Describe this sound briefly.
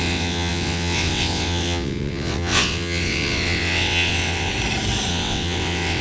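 Long-handled floor scraper pushed steadily along a concrete floor, its blade rasping as it peels up yellow-and-black hazard floor tape.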